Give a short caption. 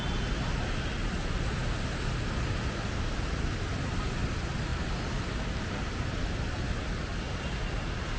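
Steady road-traffic noise from vehicles on a busy city avenue.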